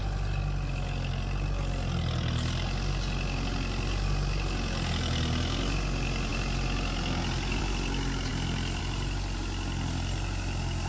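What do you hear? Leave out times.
Kubota MU4501 tractor's four-cylinder diesel engine running steadily under load as it pulls a tine cultivator through the soil.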